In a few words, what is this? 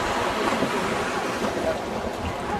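river rapids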